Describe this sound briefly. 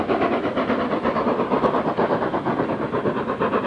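LSWR S15 4-6-0 steam locomotive No. 506 passing under steam.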